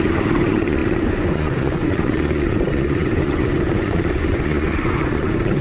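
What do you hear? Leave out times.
Honda Shadow 750 ACE V-twin motorcycle engine running while riding at town speed, its note shifting briefly a few times. Wind rumble sits on the microphone.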